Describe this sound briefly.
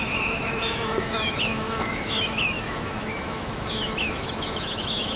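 Flies buzzing steadily close by, a droning hum with many overtones, with short high chirping notes scattered over it.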